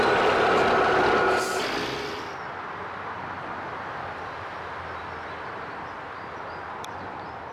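A wheeled log loader's engine and hydraulics run loudly with a steady whine, and a short hiss comes just under one and a half seconds in. The sound then falls away to a quieter, steady machinery noise.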